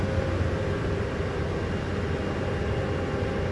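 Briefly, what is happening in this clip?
An engine running steadily: a low hum with a faint humming tone that fades in and out.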